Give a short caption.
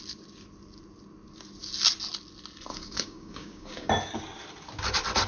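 An onion handled, trimmed and peeled on a wooden chopping board: scattered sharp knocks on the board and papery rubbing of the skin.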